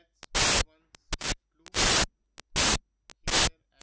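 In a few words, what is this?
static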